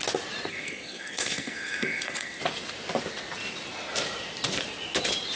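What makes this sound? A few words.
wooden boards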